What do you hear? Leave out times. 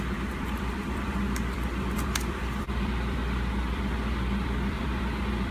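Steady low mechanical hum.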